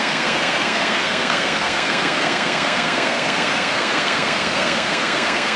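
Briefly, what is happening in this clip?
Steady rushing of the Butakovsky waterfall, a thin mountain waterfall pouring down a rock cliff.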